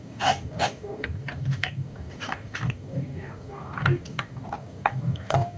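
Kittens eating dry kibble from a plastic dish: faint, irregular crunching and clicking of teeth on the pellets, several small crunches a second.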